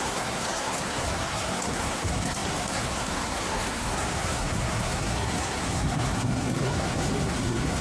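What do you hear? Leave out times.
Steady rain falling: an even hiss dotted with many small drop ticks.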